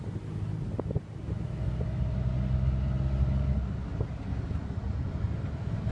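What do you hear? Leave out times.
Tuk-tuk's engine running as it rides through city traffic.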